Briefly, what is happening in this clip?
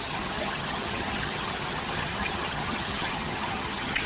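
Shallow stream water trickling steadily over rocks.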